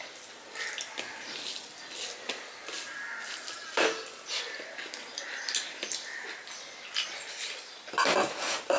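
Fingers mixing rice with mashed vegetable on a stainless steel plate, scraping and tapping against the steel in many small clicks. A sharper clink comes about three and a half seconds in, and a cluster of louder clinks near the end.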